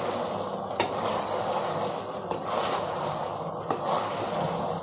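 Thick sauce sizzling in a metal kadhai over a high flame while a wooden spatula gently stirs fried cauliflower balls through it. A few light knocks of the spatula against the pan sound over the steady sizzle, which cuts out briefly near the end.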